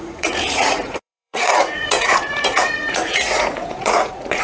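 Spatula stirring and scraping a thick jackfruit, jaggery and rice-flour mixture in a metal kadai, with irregular scrapes and knocks against the pan and a few short metallic rings. The sound cuts out completely for a moment about a second in.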